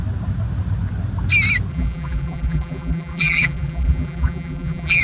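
Bluebird fledgling calling for its parents to be fed: three short calls with a wavering pitch, about two seconds apart, a hungry begging call.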